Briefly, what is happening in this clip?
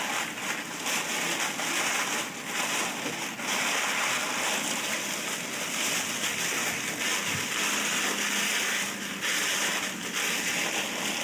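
Sheets of acid-free tissue paper rustling and crinkling as they are handled, folded and tucked into a plastic box, in irregular bursts.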